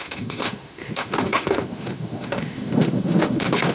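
Kryptonics skateboard clacking and knocking on asphalt during kickflip attempts: a run of sharp clacks, bunched near the start, again between one and two seconds in, and again toward the end.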